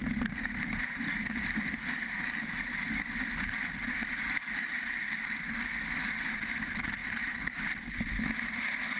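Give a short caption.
Steady loud rushing and scraping of a ride down a snow-covered ski slope: edges sliding over the snow, with wind buffeting the action camera's housing.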